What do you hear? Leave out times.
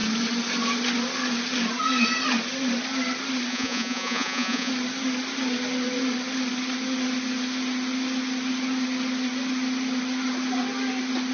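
Countertop blender running on its automatic program, puréeing tomatoes, dried tomatoes and garlic into a thick ketchup.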